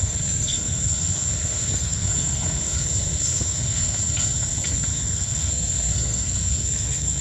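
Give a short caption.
Insects droning steadily at one high pitch, over a low rumble.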